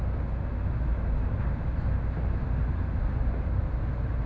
內湖區, Taipei City - Neihu Line (Taipei Metro)
from Gangqian Station to Dazhi Station
Binaural recordings